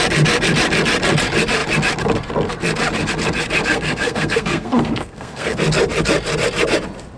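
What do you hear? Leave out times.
Hand-held camp saw cutting through a dead branch.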